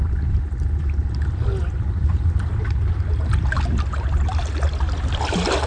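Water sloshing and lapping over a steady low rumble, with scattered small clicks and a brief splash about five seconds in.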